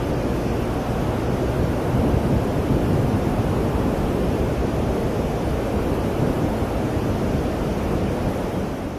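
Steady, loud rush of wind buffeting the microphone of a camera riding on a moving motorbike, masking most engine and road noise.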